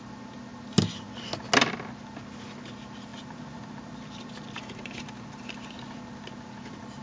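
Plastic sunglasses frame handled in the hands, its temple arms being swung open: two sharp clicks, about a second in and again just under a second later, then faint light ticks of handling.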